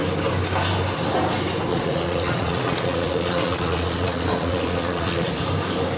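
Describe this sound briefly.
Sour fish curry bubbling at a steady boil in a steel pan.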